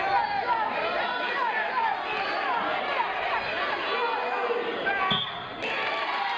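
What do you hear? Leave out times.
Spectators in a gym shouting and yelling over one another during a wrestling bout.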